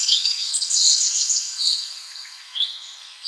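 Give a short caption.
Songbirds singing and chirping, many short trills and calls overlapping, over a faint hiss.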